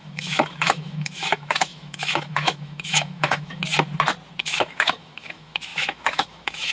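Pokémon trading cards being flicked one by one from the front to the back of a freshly opened booster pack: an irregular string of short, soft card-on-card snaps, about two or three a second.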